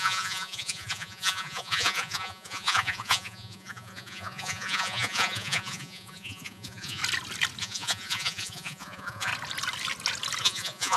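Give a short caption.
Water splashing, sloshing and dripping as raw pork ribs are washed by hand in a clay pot of water, in bursts with short pauses between.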